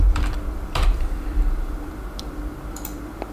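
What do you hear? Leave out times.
Computer keyboard typing: a few scattered, irregular keystrokes, fairly quiet, over a faint steady hum.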